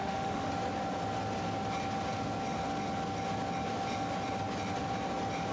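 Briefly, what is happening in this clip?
GP38 diesel locomotive heard from inside its cab while under way.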